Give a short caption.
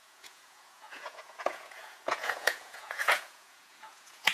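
Cardboard firework selection box being opened and handled: irregular scrapes, rustles and knocks of the cardboard lid and packed fireworks, in two bursts of activity.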